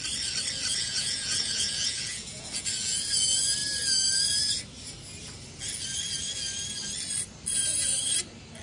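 Dental lab micromotor handpiece with an acrylic bur grinding excess acrylic off a lower special tray: a high-pitched whine that runs in spells, stopping briefly several times.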